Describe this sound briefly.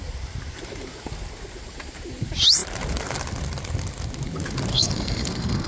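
A flock of domestic pigeons taking off and flying up from a loft roof, wings flapping, with wind on the microphone.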